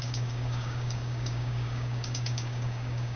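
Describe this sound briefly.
Computer keyboard typing in two short bursts of rapid key clicks, with a few single clicks between, over a steady low electrical hum.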